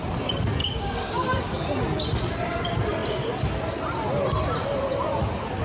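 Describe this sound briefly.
Basketball dribbling on a hardwood gym floor, irregular sharp thuds, among indistinct shouts and chatter from players and spectators.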